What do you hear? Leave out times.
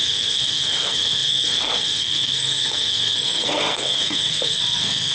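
Forest insects droning in a steady, even high buzz, with many short crackles and rustles scattered throughout, as of movement through dry leaf litter.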